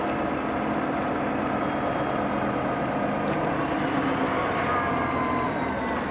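Scania CN113CLL city bus's diesel engine running as the bus drives, heard from inside the cabin: a steady drone with several tones that slowly shift in pitch, and a few faint clicks.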